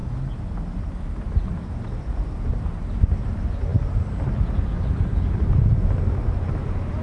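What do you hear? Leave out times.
Outdoor ambience: a steady low rumble, with faint, indistinct voices at times.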